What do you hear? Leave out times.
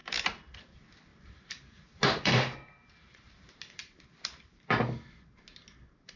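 Hand tools at work on a motorcycle's rear brake torque-strut nut: short metallic clicks and clanks as a wrench snugs the nut and tools are handled.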